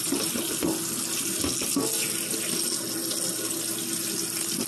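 Kitchen tap running steadily, its stream splashing onto canned mixed vegetables in a plastic colander over a stainless steel sink, with a few light knocks, the sharpest about two seconds in.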